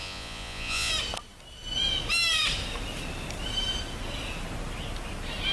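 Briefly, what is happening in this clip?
Several birds calling: many short chirps and whistled notes, some falling in pitch, over a faint steady outdoor background.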